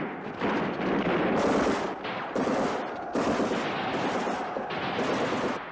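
Dense, continuous machine-gun and rifle fire, a loud rattle of overlapping shots that shifts abruptly in loudness and sharpness several times.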